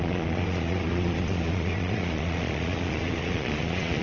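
Rotary wagon tippler running, turning an emptied coal wagon back upright onto the rails: a steady low machine hum under an even industrial din.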